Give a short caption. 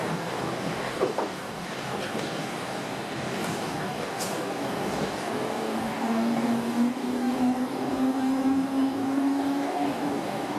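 JR Shikoku 2000-series diesel express trains running through the station, their diesel engines pulling under power with a steady rolling rumble from the wheels on the rails.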